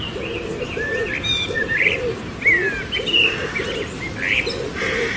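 Birds chirping and calling: a string of short rising and falling chirps, with a lower repeated call underneath, over faint outdoor background noise.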